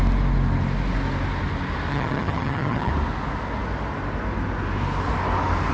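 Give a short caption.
Road traffic.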